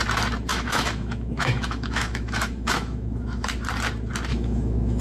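A spoon clicking and tapping irregularly against a parchment-lined baking sheet as meringue is dolloped and shaped on it, with two sharper clicks, about one and a half seconds in and near the end.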